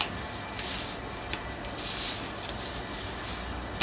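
A sheet of chart paper being folded and creased flat by hand, rubbing faintly on the tabletop, with a few soft swishes of paper, the loudest near the end.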